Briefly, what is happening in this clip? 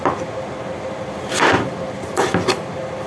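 Chef's knife cutting a peeled broccoli stalk on a cutting board.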